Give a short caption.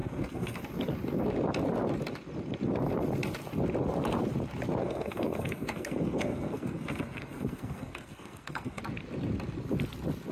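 Marbles rolling down plastic rain-gutter chutes.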